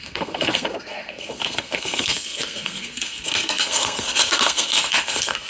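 A paper information leaflet crinkling and crackling as it is handled and rolled up to swat at a fly, a long irregular run of sharp crackles.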